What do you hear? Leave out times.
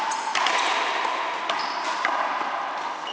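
One-wall racquetball rally: the hollow rubber ball cracks off strung racquets and the wall. There are four loud hits with lighter taps between them, each ringing on in the hall's echo.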